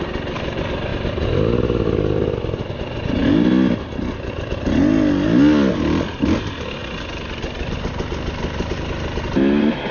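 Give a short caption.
Dirt bike engine revving up and down over and over as the bike is ridden along a trail, with scattered knocks and rattles in between.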